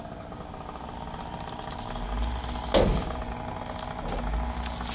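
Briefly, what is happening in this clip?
A series of sharp thunks from a 1992 Nissan Figaro's body panels being shut.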